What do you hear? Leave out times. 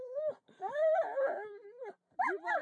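A dog 'talking': three long, wavering whine-howls in a row, sliding up and down in pitch, in answer to its owner.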